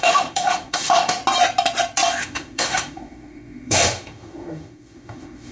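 A metal slotted spoon scraping and knocking against metal cooking pans as cooked ground meat is scraped from a smaller pan into a larger pot. A rapid string of clanks with a ringing pan tone, then one louder clank about three and a half seconds in before it goes quieter.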